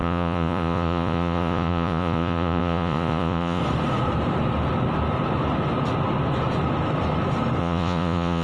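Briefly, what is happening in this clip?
Offshore tug's engines and deck machinery running at a steady drone with a constant hum, over the rush of heavy sea breaking around the stern.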